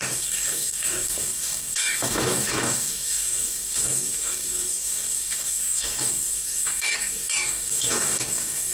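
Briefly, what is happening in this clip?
Ground egusi (melon seed) paste sizzling as it is dropped into hot oil in a pot.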